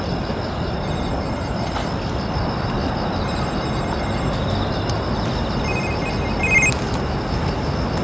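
Autumn insects chirping in short repeated trills, loudest about six and a half seconds in, over a steady low rumble.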